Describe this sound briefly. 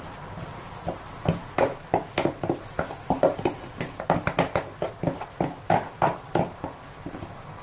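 Wooden spoon knocking and scraping against a plastic tub as callaloo is tapped out of it into a steel pot.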